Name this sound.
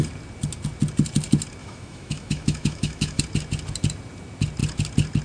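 ink applicator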